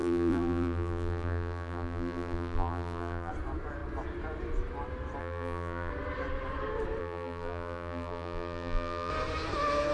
British Motorcycle Grand Prix 2018 ... moto two ... free practic three ... maggotts ... lvalier mics clipped to sandwich box ...
Towcester, UK, 25 August 2018